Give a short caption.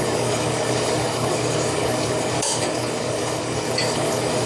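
Kitchen cookware clinking.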